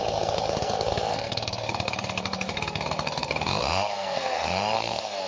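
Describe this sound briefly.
Stihl chainsaw running steadily at high speed.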